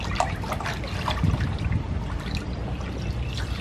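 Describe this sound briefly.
Hands washing and rubbing squid in a metal basin of water: light splashing and sloshing with scattered small splashes and drips.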